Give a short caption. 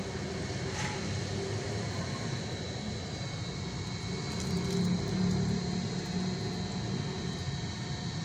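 Steady mechanical rumble with a constant hum, like a running motor or traffic.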